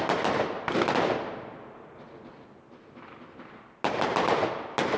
bad freienwalde/oder, uchtenhagenstraße: backyard - the city, the country & me: fireworks
fireworks on new year's eve
the city, the country & me: january 1, 2016